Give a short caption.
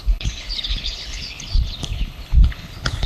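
Small birds chirping and trilling on and off in a mountain meadow.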